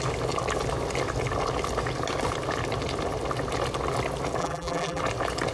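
Chicken broth with broccoli simmering in an aluminium pot: a steady bubbling with many small pops, while a wooden spoon stirs through it, with a couple of sharper clicks.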